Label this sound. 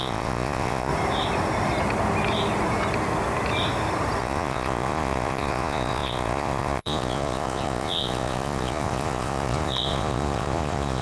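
bird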